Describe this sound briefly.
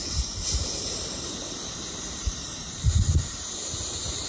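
Aerosol spray-paint can spraying purple paint.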